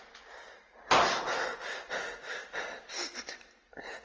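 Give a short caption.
A person breathing hard.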